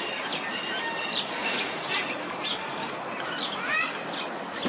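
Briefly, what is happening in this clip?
Birdsong: many small birds chirping and whistling.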